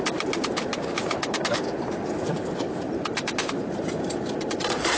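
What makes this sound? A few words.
quenching blade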